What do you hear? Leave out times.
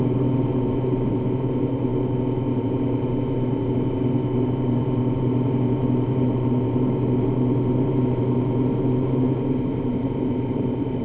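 Honda Gold Wing motorcycle cruising on the highway: a steady engine drone with rushing wind noise over it.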